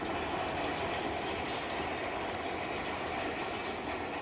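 Audience applauding: dense, steady clapping that swells in sharply just before and holds evenly throughout.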